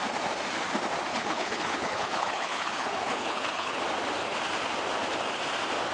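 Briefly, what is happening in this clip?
Metro-North electric commuter train passing close by at speed: a loud, steady rush of steel wheels running on the rails.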